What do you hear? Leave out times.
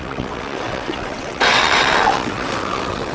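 Wind buffeting the microphone and choppy waves slapping against a fishing boat's hull, giving a steady rushing noise.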